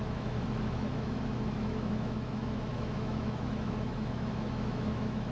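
Steady electrical hum and cooling-fan noise from a bank of Xantrex XW hybrid inverter/chargers running under load, charging the batteries while carrying the loads.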